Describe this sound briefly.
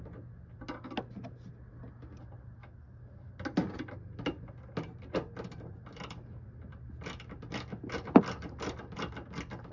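Ratcheting wrench clicking in quick runs as it backs out a hood-hinge bolt, with a few sharper knocks.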